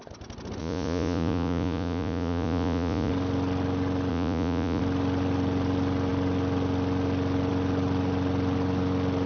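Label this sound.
lawn mower engine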